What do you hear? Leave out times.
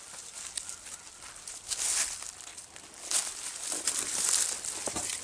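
Footsteps on dry leaf litter and twigs along a forest path: an uneven run of crackles and rustles.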